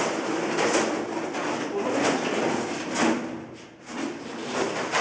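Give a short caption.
Metal wire dog cage rattling and clanking as it is carried and slid down concrete stairs, with repeated knocks.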